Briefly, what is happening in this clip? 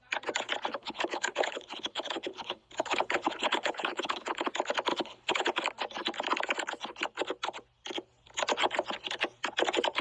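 Fast typing on a keyboard.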